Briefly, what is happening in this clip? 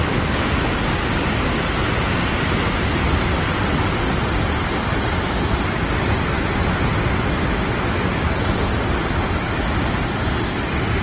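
Snoqualmie Falls, a tall waterfall in high flow, rushing as a steady, loud, even roar of falling and churning water.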